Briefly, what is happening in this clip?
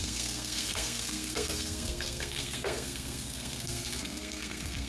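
Egg-battered jeon sizzling in oil in a frying pan, with scattered small clicks.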